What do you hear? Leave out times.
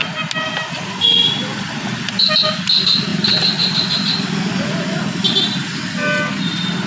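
Steady hum of road traffic, with vehicle horns tooting briefly several times.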